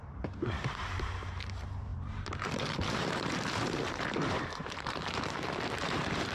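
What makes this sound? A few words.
plastic bag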